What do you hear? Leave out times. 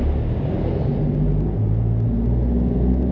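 Kenworth C500's straight-piped Cummins diesel running steadily as the truck rolls at low speed.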